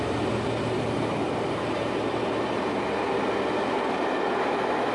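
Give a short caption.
Full-size loco-hauled passenger train passing at speed.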